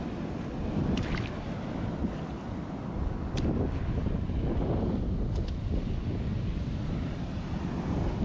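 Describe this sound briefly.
Wind buffeting the microphone over the wash of surf, with scattered clicks and crunches of footsteps on rocks and pebbles.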